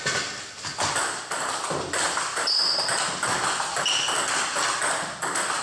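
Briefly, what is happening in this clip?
Table tennis balls clicking off paddles and tables in quick, irregular succession as rallies go on at two tables.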